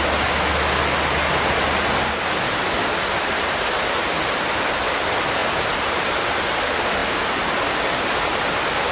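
A steady, even hiss with no distinct events, and a low hum underneath it for the first two seconds or so.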